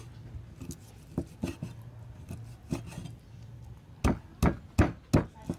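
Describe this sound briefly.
Cleaver chopping a dried ingredient on a round wooden chopping block: scattered knocks.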